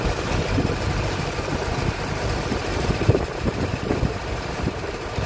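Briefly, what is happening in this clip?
Boat engine running steadily at low revs, with a few scattered knocks over it.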